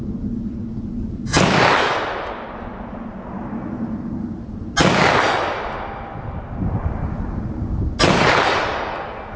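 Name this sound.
pistol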